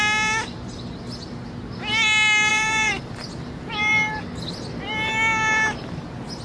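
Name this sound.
cat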